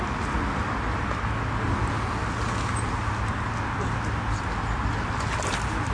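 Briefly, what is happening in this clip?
Steady low mechanical rumble and hiss.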